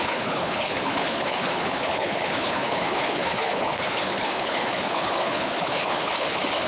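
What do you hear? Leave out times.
Spring-fed stream water rushing and splashing down a small cascade in a narrow rocky channel, a steady rush of water.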